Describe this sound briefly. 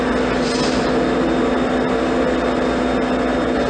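Ice machine running with a steady hum.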